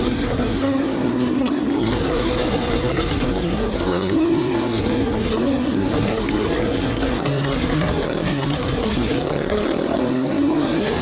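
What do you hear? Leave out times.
2012 KTM 450 XC-W's single-cylinder four-stroke engine running hard, its pitch rising and falling over and over as the rider accelerates, shifts and backs off on a dirt trail. Loud throughout.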